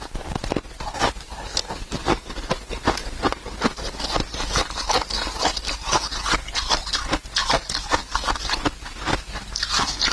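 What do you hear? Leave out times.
Crushed ice being bitten and chewed, a dense run of crisp crackling crunches right at a clip-on microphone.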